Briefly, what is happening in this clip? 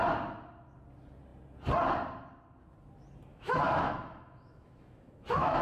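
A group of people doing the sumo wrestlers' stomp exercise, each time bringing a raised leg down to stamp on the floor and shouting "Ha!" together.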